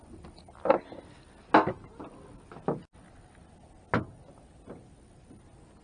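Handling knocks and clunks in a fishing boat as a live shad is rebaited: about six short knocks over the first five seconds, the first two the loudest.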